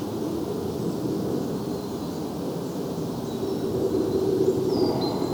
A beautiful spring morning, a gentle breeze blowing in the tops of the trees, with the early Brimstone butterflies making their way through the landscape. The Ravens are nesting nearby and one makes unusual calls from a tall fir. A Bumble bee investigates the microphone setup and passes on by....Sony M10 with small homemade Boundary array.